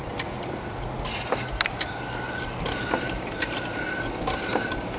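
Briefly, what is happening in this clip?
1903 9 hp J.I. Case steam traction engine idling slowly on about 5 psi of steam, its running gear clicking and knocking in an uneven rhythm.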